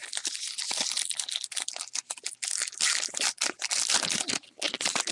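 A 2013 Topps Gypsy Queen baseball card pack being torn open by hand: its wrapper crinkles and tears in a run of crackling, loudest about three and four seconds in, and stops abruptly about five seconds in.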